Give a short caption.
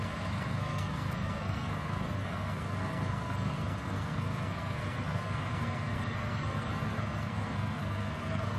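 Light aircraft piston engines running at low taxi power, a steady low drone.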